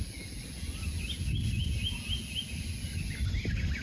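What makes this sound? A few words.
golf club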